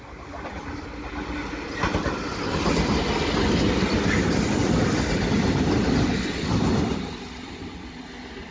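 GBRf Class 66 diesel locomotives, coupled together, passing close by, with their EMD two-stroke engines and the clatter of wheels on the rails. The sound swells about two seconds in, stays loud for some four seconds, then falls away as they go past.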